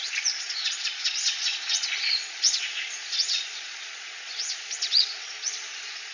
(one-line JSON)
{"title": "Tanushimarumachi Yahata, Kurume, Fukuoka, Japan - Reed Warblers on the Flood Plains of Chikugo Gawa", "date": "2020-05-20 13:14:00", "description": "Migratory Reed Warblers from South East Asia or Northern India.", "latitude": "33.36", "longitude": "130.66", "altitude": "9", "timezone": "Asia/Tokyo"}